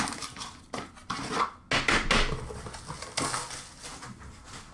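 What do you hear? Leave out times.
A metal hockey-card tin being slid out of its cardboard box and set down on a glass counter: rustling with scattered clicks and knocks.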